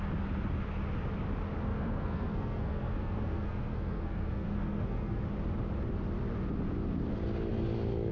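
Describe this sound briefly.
Motorcycle being ridden at a steady pace: its engine runs with an even hum under a loud, constant rush of wind and road noise.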